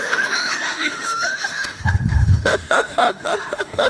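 Congregation laughing, several voices overlapping, fading into scattered chuckles.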